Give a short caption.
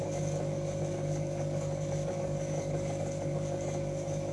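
Steady mechanical hum of an aquarium air pump driving the tank's bubbler, an even drone that does not change.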